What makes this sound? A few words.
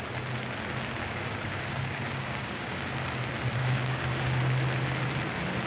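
outdoor ambience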